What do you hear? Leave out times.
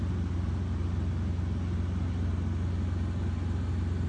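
Cabin noise of a Robinson R22 helicopter in cruise flight: the piston engine and rotor make a loud, steady, deep drone that holds unchanged throughout.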